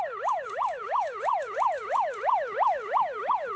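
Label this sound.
siren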